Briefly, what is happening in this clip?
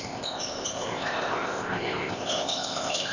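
Handball game in an echoing sports hall: the ball bouncing on the court with short knocks throughout, under players' and spectators' indistinct shouting.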